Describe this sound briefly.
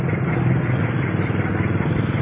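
Off-road tour jeep's engine idling steadily, a dense run of rapid firing pulses.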